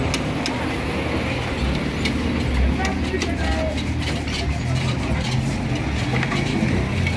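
A vehicle engine running low and steady, with voices in the background and scattered short clicks and knocks as bags are handled at the car's open boot.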